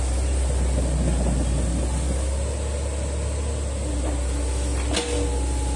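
Hitachi hydraulic excavator's diesel engine running steadily as the machine works, a constant deep hum, with a brief knock about five seconds in.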